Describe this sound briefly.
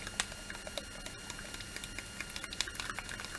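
Small irregular ticks and light taps as food is handled and dropped into a plastic lunch box, over a steady faint electrical whine.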